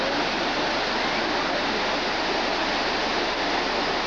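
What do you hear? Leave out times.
Tall waterfall's steady rush of falling water, an even hiss with no breaks.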